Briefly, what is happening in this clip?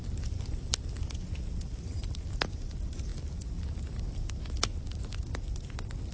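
Wood fire burning: a steady low rumble of flames with irregular crackles and pops of the burning logs, three of them sharper than the rest.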